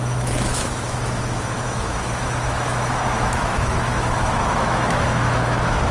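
Great tit and blue tit pecking and hopping among seed scattered on a stone surface: a few faint, light ticks and a brief rustle about half a second in, over steady outdoor background noise with a low hum.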